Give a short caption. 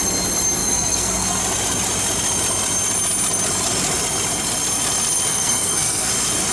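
A diesel-locomotive-hauled passenger train pulls out past the platform.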